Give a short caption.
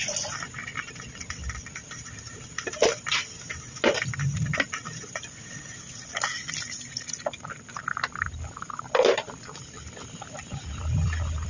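Spaghetti simmering in a pot with its sauce: scattered bubbling pops and drips.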